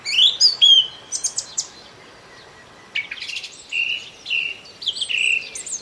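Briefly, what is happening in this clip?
Songbirds chirping and calling, with short whistled sweeps and trills.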